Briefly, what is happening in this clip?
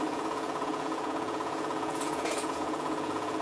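Cine film projector running.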